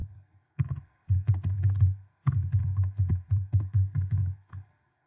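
Typing on a computer keyboard: quick runs of keystrokes broken by short pauses, with a longer pause near the end before a last couple of keys.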